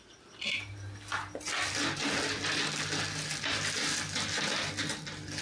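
Light metallic clinks and rattles of small screws, nuts and washers being handled, over a steady low hum that starts about half a second in.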